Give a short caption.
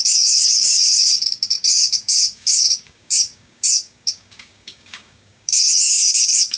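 A large brown cicada (aburazemi) held between the fingers, buzzing loudly.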